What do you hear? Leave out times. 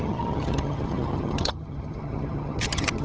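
Steady low outdoor rumble.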